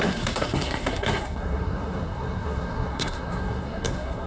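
BMX bike and rider crashing against a metal wire-mesh frame: a quick run of metallic clattering and knocks in the first second and a half, then two lighter knocks later.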